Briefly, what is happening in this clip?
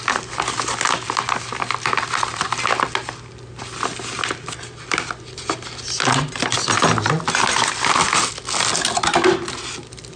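Plastic packaging bag and bubble wrap crinkling and rustling in repeated bursts as they are pulled open and peeled off a metal camera cage.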